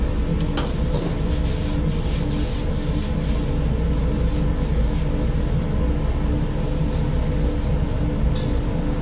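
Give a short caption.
Fried rice sizzling in a wok over the steady rush of a gas burner, with a metal ladle scraping and tossing it in quick, regular strokes and knocking sharply against the wok a few times.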